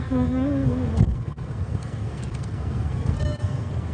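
Steady low rumble of a car's engine and road noise heard from inside the cabin while driving. A short wavering pitched tone sounds in the first second, and a brief high tone about three and a half seconds in.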